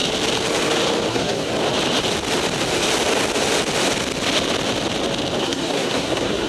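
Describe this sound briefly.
Motorcycle engine running at road speed, buried in heavy wind rush on the microphone; the engine pitch drifts slowly up and down with the throttle through the curves.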